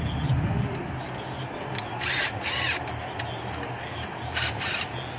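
Cordless DeWalt drill-driver with a nut-driver bit spinning in about five short bursts, in pairs, as it turns hose-clamp screws on an engine's water hoses. A low steady hum runs underneath.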